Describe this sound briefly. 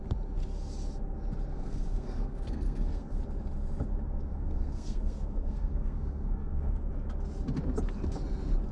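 Inside a car's cabin: steady engine and road rumble as the car rolls slowly in the rain, with scattered light taps of raindrops on the glass and roof.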